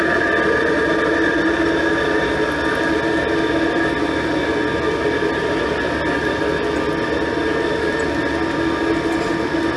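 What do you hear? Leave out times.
G scale model freight train running along garden track: a steady hum and rumble of the wheels and drive with a few held tones, slowly getting quieter.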